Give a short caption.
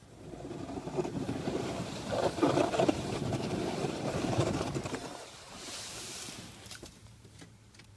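Jeep Wrangler Unlimited plowing snow with a front-mounted Fisher plow, heard from inside the cab. Two sharp clicks come first.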